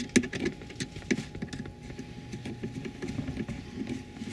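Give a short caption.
Handling noise from refitting a car's engine computer under the dashboard.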